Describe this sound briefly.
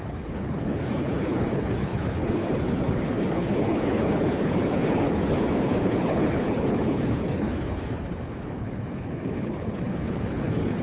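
Air rushing over the onboard camera of a Multiplex Cularis RC glider in flight.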